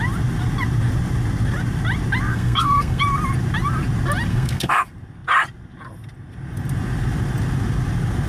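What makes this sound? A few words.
dog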